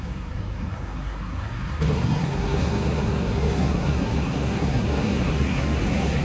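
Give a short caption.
Heavy diesel earthmoving machinery running at work, a steady low engine sound.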